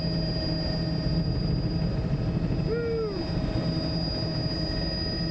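Helicopter engine and rotor noise heard from inside the cabin: a loud, steady rumble with a constant thin high whine.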